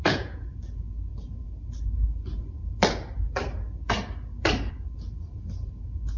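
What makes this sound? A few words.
hands and feet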